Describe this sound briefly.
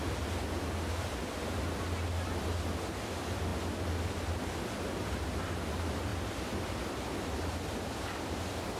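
Rushing water, a steady loud hiss with an unsteady low rumble beneath it.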